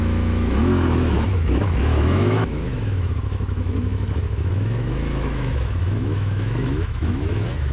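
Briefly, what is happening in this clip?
Yamaha Ténéré 700's parallel-twin engine running at fairly steady low revs.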